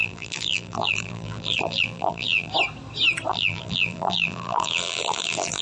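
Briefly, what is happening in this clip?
Chicks peeping.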